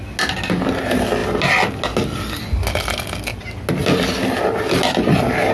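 A steel lid taken off a steel pot and a steel spoon stirring milk in it: scraping, with a string of sharp metal clinks and knocks.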